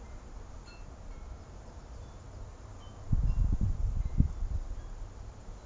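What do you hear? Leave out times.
Chimes tinkling lightly, with short high notes scattered irregularly.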